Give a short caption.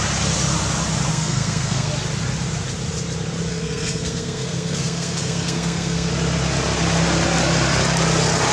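Steady low hum of a running engine.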